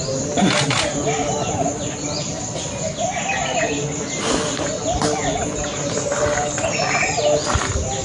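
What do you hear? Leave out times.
Small birds chirping in short calls over a steady high drone of insects.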